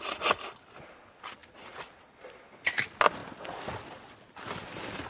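Bow saw cutting a dead, dry tree trunk with quick, even strokes, about four a second, that stop half a second in. About three seconds in come a few sharp wooden cracks and knocks as the log is worked by hand.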